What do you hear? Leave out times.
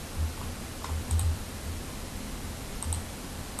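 Computer mouse clicking irregularly, roughly eight clicks, picking items on screen, with soft low thumps in between.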